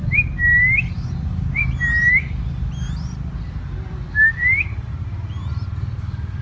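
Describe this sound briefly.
Young crested goshawk giving short, rising whistled calls, repeated many times in quick runs of two or three with pauses between.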